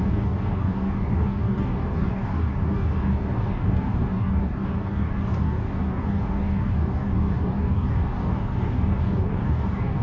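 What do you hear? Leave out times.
VIRM double-deck electric train running at speed, heard from inside the driver's cab: a steady, deep rumble of wheels on rails with a few faint ticks.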